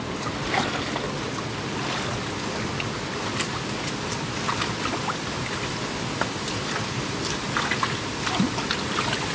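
Steady rush of flowing stream water, with small splashes and ticks scattered through it.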